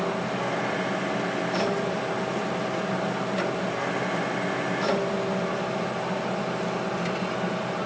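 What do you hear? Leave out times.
Takeuchi TB285 mini excavator's diesel engine running steadily while the boom and bucket are worked, heard from the operator's seat. A few shifts in the tones come as the hydraulics take load.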